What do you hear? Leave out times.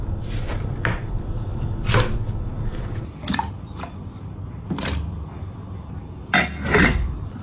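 Kitchen knife chopping vegetables on a plastic cutting board.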